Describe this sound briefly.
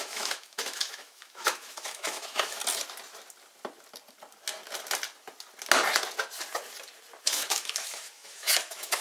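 Cardboard box being opened and crumpled brown kraft packing paper crinkling and rustling as it is handled and lifted out.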